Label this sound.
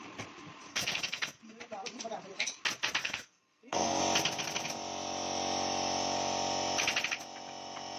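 staple gun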